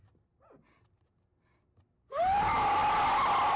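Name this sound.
scream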